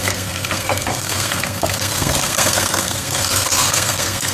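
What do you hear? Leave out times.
Oil sizzling in a stainless steel pan under foil-wrapped fish parcels, with light clicks and knocks as wooden spatulas turn the parcels.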